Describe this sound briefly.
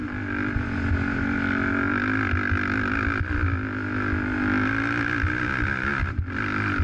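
Racing ATV engine running hard at high revs, its pitch rising and falling with the throttle and gear changes.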